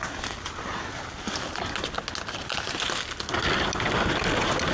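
Footsteps crunching through dry leaf litter and brushing past dry palm fronds: a run of sharp crackles and snaps, the loudest about two and a half seconds in, with rustling that grows louder in the second half.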